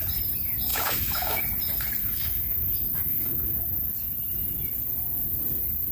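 Small birds chirping in short, high, repeated notes over a steady low wash of floodwater moving around someone wading, with one sharper splash or knock about half a second in.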